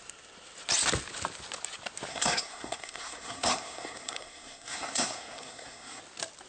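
Sticks being snapped by hand: four sharp cracks over about four seconds, the first a longer splintering break.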